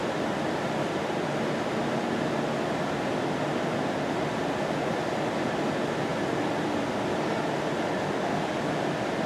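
Steady, even rushing noise of a building's ventilation running, with no other distinct sound standing out.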